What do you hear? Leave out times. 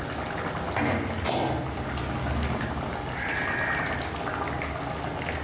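Thin hilsa fish curry simmering in an uncovered kadai on the gas, a steady watery bubbling.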